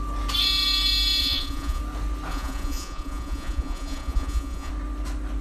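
Front-door warning buzzer of a MAN Lion's City Hybrid bus sounding once for about a second, the signal that the door is about to close, over the bus's steady hum.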